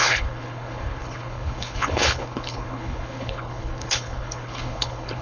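A person chewing a mouthful of rice and soy-marinated crab meat close to a clip-on microphone, with a few sharp wet mouth clicks every second or two.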